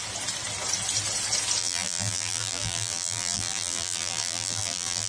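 Cubed raw potatoes frying in oil in a non-stick pan: a steady sizzle, with a few faint knocks while red chilli powder is spooned in.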